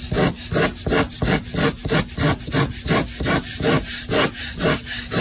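Light sketching pencil drawing short curved strokes on paper, about three strokes a second, the pencil lifted between each one; faint.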